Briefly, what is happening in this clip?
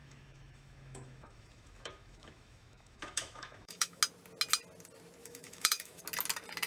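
Metal tools and small engine parts clinking and clicking as a wrench works the nuts holding a small engine's carburetor.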